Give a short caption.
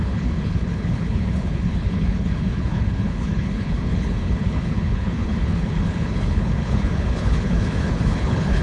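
Freight train's hopper cars rolling past, steel wheels on rail making a steady heavy low rumble.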